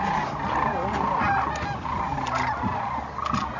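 A large flock of sandhill cranes calling in flight as they fly in overhead: a dense, unbroken chorus of many overlapping calls.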